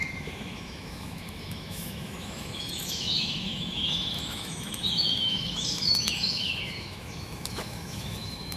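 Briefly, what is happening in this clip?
Songbirds singing, many short chirps and warbles overlapping, with a few faint sharp crackles from a small feather-stick campfire.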